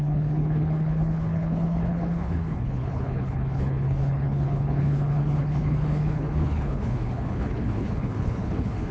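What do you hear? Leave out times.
Car engine pulling hard under acceleration, heard inside the cabin over steady road noise.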